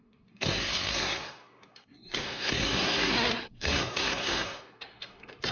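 Cordless impact driver hammering in three bursts as it runs a 1/4-inch Allen bit to tighten the brake caliper bolts against a wrench held on the back nut. Near the end, light clicks and a short ringing metallic clink as the tools are put down.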